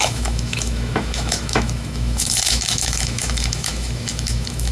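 Foil Yu-Gi-Oh! booster pack crinkling as it is handled and torn open, with scattered crackles and a louder burst of crinkling about two and a half seconds in.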